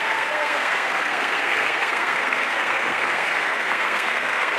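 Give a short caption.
A large audience applauding, a dense, even clapping that holds at a steady level.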